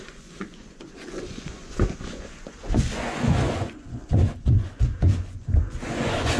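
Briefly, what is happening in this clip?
Irregular knocks, clatters and rubbing from work inside a kitchen sink cabinet: a rag wiping up the cabinet floor and tools and gear being handled.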